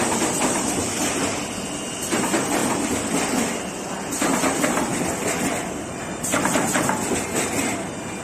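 Automatic corrugated-paperboard partition assembler machine running: a dense mechanical clatter of many quick clicks over a steady high hiss. The sound starts suddenly and shifts abruptly in loudness a few times.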